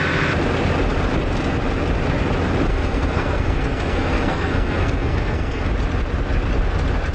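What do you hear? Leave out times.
Ropa Maus sugar beet cleaner-loader working: its heavy diesel engine runs steadily under the rattle of beets going through the pickup and conveyors.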